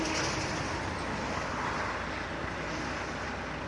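Highway traffic: a steady rush of passing road vehicles, swelling slightly about halfway through as a vehicle goes by.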